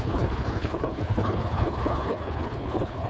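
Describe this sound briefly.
Steady rushing noise of a scooter on the move: wind on the microphone mixed with the engine, with frequent small knocks and rattles.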